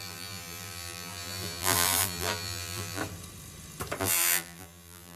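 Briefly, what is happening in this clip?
HR-USB01 USB cable crimping and soldering machine running.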